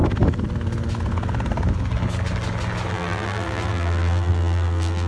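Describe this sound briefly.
Small helicopter lifting off and climbing away.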